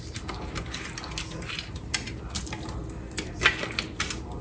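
Soft, scattered clicks and taps as raw shrimp are placed by hand into a pot of simmering stew, over the faint sound of the broth.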